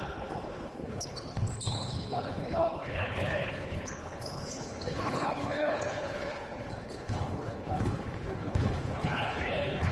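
Indoor basketball game in a large, echoing hall: the ball bouncing on the hardwood court, many short high squeaks of sneakers on the floor, and players' indistinct calls and shouts.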